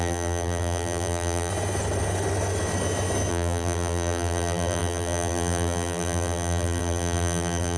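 Helicopter in flight heard from inside the cabin: a steady, loud low drone of rotor and engine, with a thin high whine held above it.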